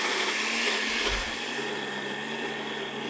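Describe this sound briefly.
Several countertop blenders running at once, grinding roasted peanuts into peanut butter.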